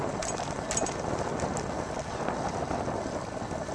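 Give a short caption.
Riding a bicycle along a paved path: a steady rush of wind and rolling tyre noise, broken by a few sharp clicks.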